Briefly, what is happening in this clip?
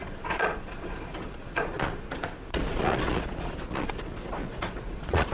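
Hands working wires into the bus bar of an RV power center: scattered light clicks, taps and rubs as stiff wire is pushed and bent into place.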